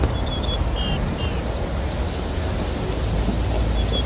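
Small songbirds chirping in short repeated calls, with a fast high trill in the second half, over a steady low rumble of outdoor background noise.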